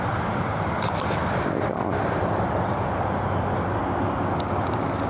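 Camera handling clicks over a steady outdoor background noise: two sharp clicks about half a second in, then two faint ones near the end. A brief low voice-like sound comes in the middle.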